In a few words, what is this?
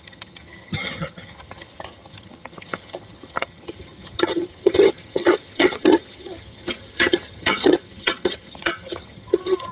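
spoon in pot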